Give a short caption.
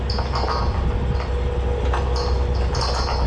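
Steady low rumble of drilling-rig machinery.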